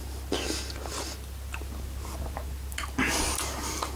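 Soft chewing of a mouthful of fried breakfast, with a couple of light clicks of a knife and fork against the plate about three seconds in.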